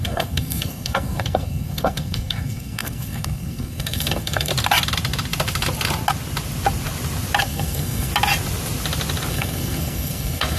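A metal spoon scraping and clicking against an aluminium mess tin as cooked food is scooped out onto a plate: irregular sharp clinks and scrapes over a low steady rumble.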